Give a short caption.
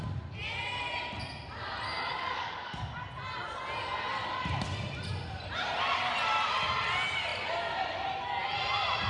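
Volleyball rally on a hardwood gym court: the ball thumping off a jump serve and a series of hits, with sneakers squeaking on the floor and players calling and shouting.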